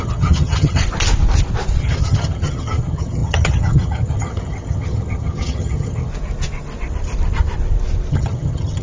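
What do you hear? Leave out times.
German Shepherd panting, with a few sharp clicks.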